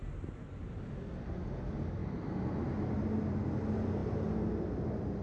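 Street traffic, with a vehicle's engine hum growing louder as it passes close, loudest in the middle, then easing off a little near the end.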